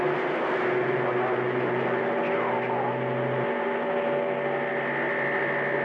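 CB radio speaker hissing with static and several steady whistling tones that come and go, the sound of long-distance skip being received.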